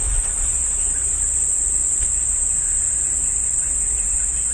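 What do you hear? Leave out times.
A steady, high-pitched drone of insects.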